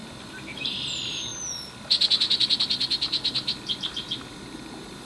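Wild animal calls: a loud, high trill of evenly spaced notes at about ten a second, lasting about two seconds from a little before the middle. Before it come a shorter buzzy call and a brief falling whistle.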